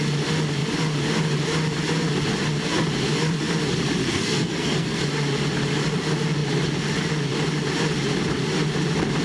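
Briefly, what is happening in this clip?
Turbine engine of an unlimited hydroplane running steadily at racing speed, heard onboard over the rush of wind and water.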